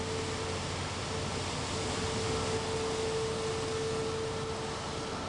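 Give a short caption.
Marine diesel engine running steadily with a low hum and a droning tone.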